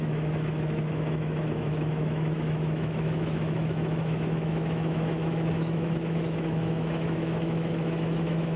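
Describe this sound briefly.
Sakpattana KM-D No.2 combine harvester running while harvesting rice: its 220 hp turbo diesel engine and threshing machinery give a loud, steady hum.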